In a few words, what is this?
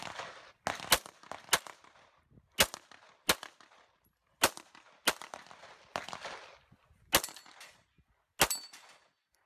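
gunshot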